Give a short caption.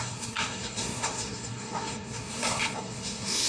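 Handling noise as a person settles in at a desk fitted with microphones: scattered small clicks and rustles, a brief rustle.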